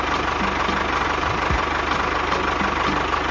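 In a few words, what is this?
tractor engine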